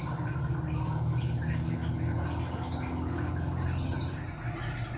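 Steady low hum of a running machine.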